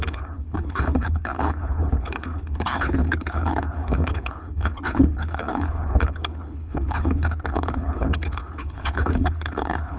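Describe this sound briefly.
Single scull under way in a race: water rushing along the hull over a steady low rumble. Frequent knocks and clatters come from the oars working in their oarlocks and the boat's fittings.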